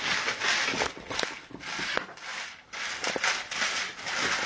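A dog scuffling and rubbing its head on carpet, fretting at a piece of wood caught in its collar, with rustling and scattered clicks.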